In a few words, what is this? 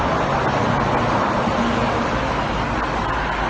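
road traffic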